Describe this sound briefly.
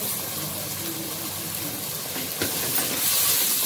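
Chopped onions frying in oil in a clay pot, a steady sizzling hiss, stirred with a wooden spatula.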